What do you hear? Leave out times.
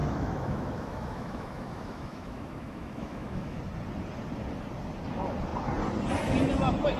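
Ocean surf breaking on a sandy beach, a rushing noise that swells and fades several times as waves come in, with wind buffeting the microphone.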